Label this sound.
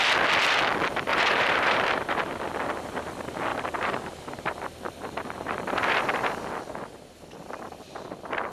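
wind noise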